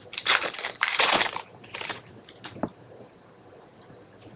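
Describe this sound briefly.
Trading card pack wrappers being torn open and crinkled by hand.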